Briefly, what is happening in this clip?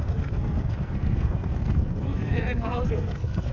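Hoofbeats of a horse cantering on grass, heard from the saddle under a heavy low rumble.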